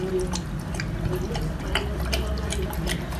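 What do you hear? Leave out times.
Labrador retriever lapping curd from a stainless-steel bowl: a steady, irregular run of small wet licking and slurping clicks.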